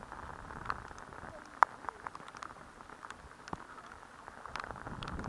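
Choppy water washing against a sea kayak's hull as it is paddled, a steady splashy hiss with scattered sharp drips and splashes, the sharpest about two seconds in.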